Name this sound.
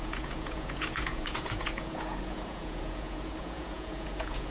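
computer keyboard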